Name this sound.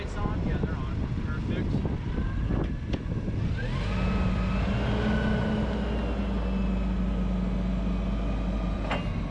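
forklift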